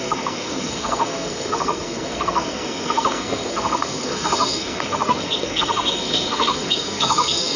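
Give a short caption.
Wildlife calls.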